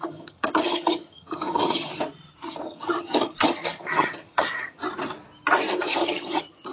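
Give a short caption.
A steel spoon stirring a thick mixture in an aluminium kadai, scraping and clinking against the pan in irregular strokes.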